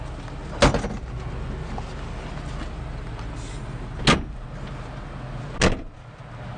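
John Deere tractor engine running steadily, heard from inside the cab, broken three times by sharp, loud knocks, about a second in, past the middle and near the end.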